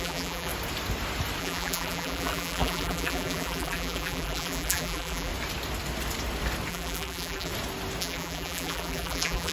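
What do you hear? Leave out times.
Steady rain falling.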